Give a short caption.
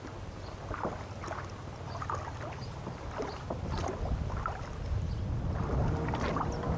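Kayak paddle strokes in calm canal water: irregular light splashes and drips as the blades dip in and lift out.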